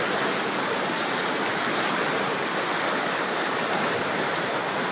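Flash-flood torrent of muddy water rushing through a wadi: a steady, even rush of churning water with waves clashing into each other.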